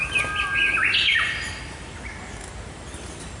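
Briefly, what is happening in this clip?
Small woodland birds singing and calling. Several birds are heard.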